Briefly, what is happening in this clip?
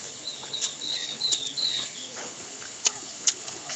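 Close-up eating by hand: chewing and smacking of a mouthful of noodles, with scattered sharp wet clicks of fingers and food on a metal plate.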